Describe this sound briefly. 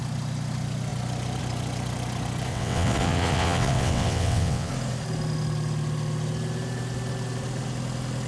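Volkswagen engine idling steadily, with its exhaust leak freshly sealed.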